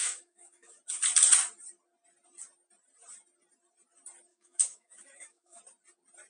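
Two brief rustling noises near the start and scattered faint clicks, one sharper click near the end, over a faint steady low hum.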